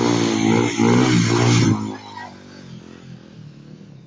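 Bajaj Pulsar motorcycle engine revving loudly while the rider holds a wheelie, its pitch wavering with the throttle, then dropping much quieter about two seconds in and tailing off.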